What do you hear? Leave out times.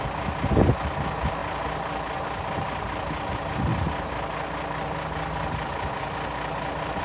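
International S1800 tow truck's engine running.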